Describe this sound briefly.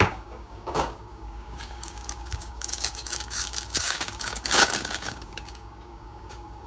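Handling of a trading-card box and its cards.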